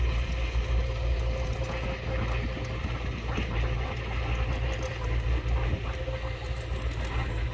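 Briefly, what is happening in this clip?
Heavy diesel earthmoving machinery, a bulldozer and a dump truck, running steadily with a continuous low rumble.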